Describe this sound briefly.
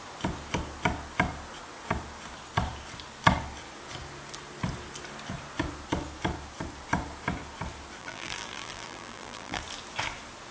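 Food-prep sounds on a kitchen board.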